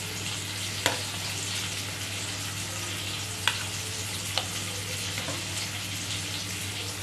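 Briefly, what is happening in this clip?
Steady sizzle of frying oil over a low hum, with a few light clicks from a metal spatula setting fried fish steaks on a plate.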